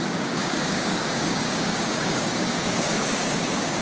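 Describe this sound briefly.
Ocean surf breaking and washing up over wet sand.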